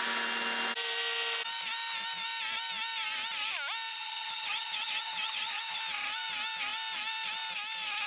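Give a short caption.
Toro STX-38 stump grinder running hard, its spinning cutter wheel grinding into a wood stump. The machine's pitch wavers continually as the cutter bites and eases.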